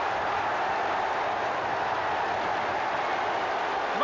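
Football crowd cheering after a goal: a steady, even wall of noise with no single voices standing out.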